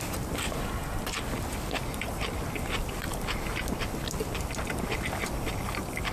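A person biting into and chewing a mouthful of burrito filled with crisp-crusted pan-fried trout and crunchy lettuce: soft, irregular crunching clicks of chewing, with one sharp click near the end.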